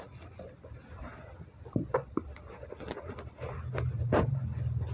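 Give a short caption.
Needle and satin ribbon being worked through fabric stretched in an embroidery hoop: faint scratching and small taps.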